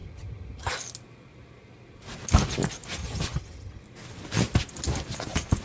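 French bulldog puppy playing on a bed, rustling and tugging at the bedsheets in bursts: a short one about a second in, then longer scrambles from about two and a half seconds in and again near the end.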